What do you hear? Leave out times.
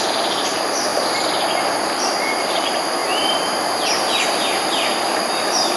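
Steady high-pitched drone of insects.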